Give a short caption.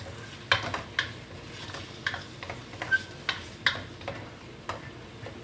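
Pork and shrimp frying in a stainless steel wok.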